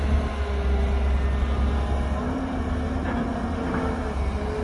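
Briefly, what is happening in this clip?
An excavator's diesel engine running steadily under load, its pitched note rising and falling several times as the machine works.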